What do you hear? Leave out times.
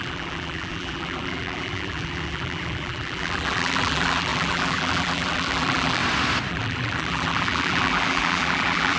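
Steady outdoor hum and hiss of industrial plant and traffic around the brewery buildings, with a steady tone underneath.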